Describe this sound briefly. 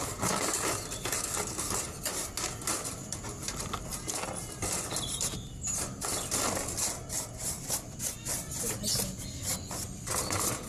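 Brush scrubbing the plastic tray and wire bars of a bird cage: quick, repeated scratchy strokes that come in uneven spurts.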